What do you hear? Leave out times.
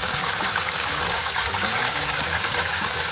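Rinse water flowing steadily from a hose into a plastic bucket, splashing and bubbling as it fills. The water is flushing loose charcoal fines out of a newly installed whole-house carbon filter tank.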